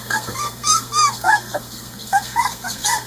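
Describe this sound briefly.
Three-week-old Icelandic Sheepdog puppies whimpering and squeaking over and over, many short high squeals in quick succession as they tussle.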